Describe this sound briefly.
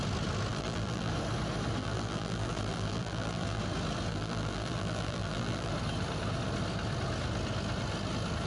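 Combine harvester's diesel engine and threshing machinery running steadily as it harvests maize, an even, unbroken hum.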